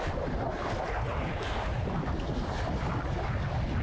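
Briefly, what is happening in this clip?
Strong wind buffeting the microphone, a constant low rumble, over waves washing against the rocks of a rock wall.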